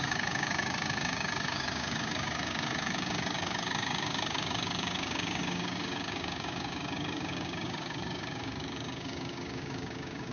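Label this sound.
bus engine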